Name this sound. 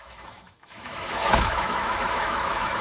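spinning canvas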